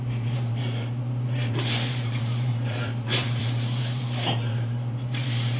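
A man breathing hard during dumbbell lifts: a run of short, noisy exhalations starting about one and a half seconds in, roughly one a second, over a steady low hum.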